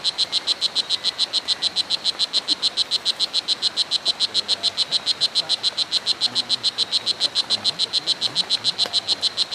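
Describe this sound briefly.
Strawberry poison dart frog (Oophaga pumilio) calling.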